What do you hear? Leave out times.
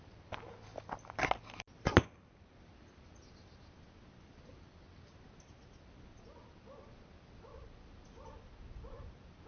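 Arrows shot from a 45-pound recurve bow hitting a cardboard box packed tight with plastic bags at close range.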